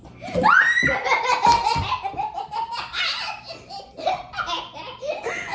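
Young girls laughing hard, with a loud rising squeal about half a second in, then continued giggling.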